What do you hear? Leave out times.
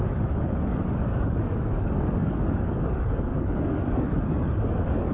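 Car driving steadily along an open road: an even, continuous low rumble of tyres on asphalt and engine.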